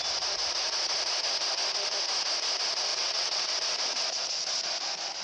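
Handheld radio used as a spirit box, scanning rapidly through stations and giving out a loud, steady hiss of static. Deep underground no broadcast signal gets in, so the sweep catches only static.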